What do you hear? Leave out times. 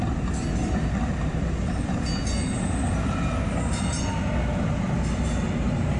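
Kinki Sharyo Super LRV light rail train running past close by, a steady low rumble with a faint whine and its wheels clicking sharply over track joints and switches several times.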